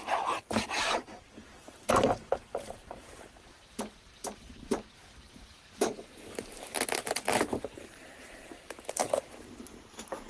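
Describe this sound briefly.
Large cleaver cutting up a lamb carcass on a wooden board: irregular knocks of the blade against the wood, with quieter slicing and handling of the meat in between.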